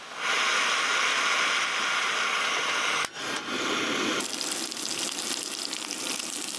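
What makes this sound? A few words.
sizzle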